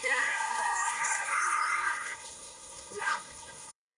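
A person's voice calling out one long held note, about two seconds, that steps down in pitch partway through. A short falling cry follows near the end.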